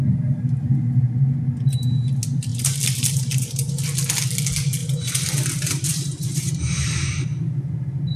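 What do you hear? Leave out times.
Steady low hum of a Ninja dual-basket air fryer running.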